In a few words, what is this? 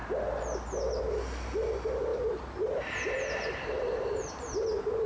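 pigeon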